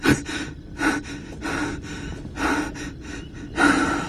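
A person breathing heavily and fast close to the microphone: about five noisy breaths in four seconds.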